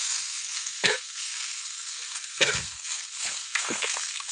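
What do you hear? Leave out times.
Water splashing in a flooded rice paddy as a hooked snakehead thrashes among the rice stalks.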